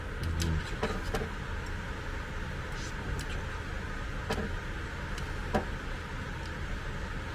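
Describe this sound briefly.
Light clicks and knocks of hard plastic as the aspirator's emptied plastic housing and its parts are handled.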